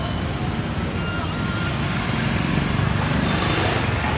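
Street traffic: motorbike engines running and passing, with a steady low rumble, one vehicle passing a little louder about three seconds in.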